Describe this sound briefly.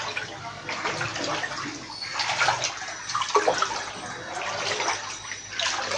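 Someone wading through shallow floodwater: irregular splashing and sloshing of water.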